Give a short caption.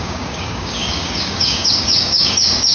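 A bird calling: a long run of short, high notes, each sliding downward.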